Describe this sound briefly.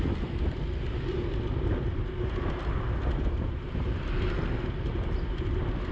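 Steady low rumble of wind and road noise while riding along a street, with a constant hum underneath.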